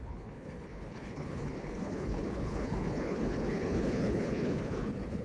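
Surf washing onto a sandy beach: a steady rush that swells to its loudest about three-quarters of the way through and then eases off, with wind buffeting the microphone.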